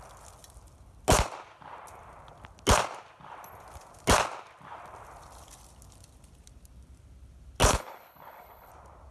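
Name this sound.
pistol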